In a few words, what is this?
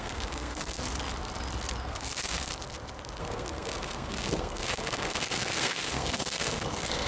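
tram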